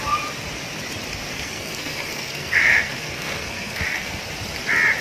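A bird calling: short calls, one right at the start and three more from about halfway through, roughly a second apart, over steady background noise.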